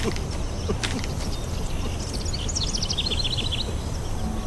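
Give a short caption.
Outdoor park ambience: a steady low rumble.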